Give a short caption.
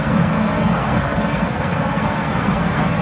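Steady low rumble of gym room noise with a murmur of voices, and a few soft knocks.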